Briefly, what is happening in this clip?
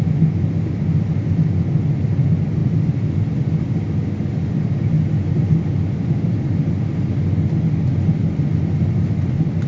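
Combine harvester running steadily while cutting soybeans, its engine and threshing drone heard inside the cab.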